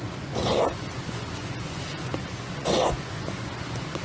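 Cotton embroidery thread drawn through aida cross-stitch fabric with a short swish, twice, about a second in and again about three seconds in.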